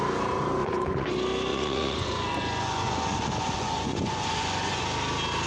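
A road vehicle running steadily on the move, with a few brief knocks about a second in and again past the middle.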